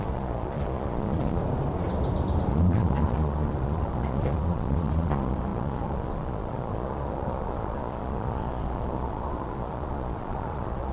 Glorieta, NM, so called USA - GLORIETA vibez
later that same day... chinqi listens closely again